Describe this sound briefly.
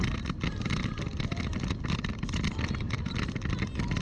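Steady rumbling and rattling riding noise as the camera rolls along a paved path: wheels on the rough surface and wind on the microphone.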